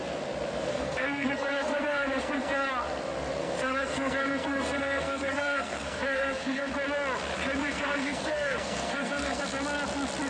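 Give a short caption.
Autocross race cars' engines running hard around a dirt circuit, their pitch repeatedly rising and falling as they rev and lift, with no pause.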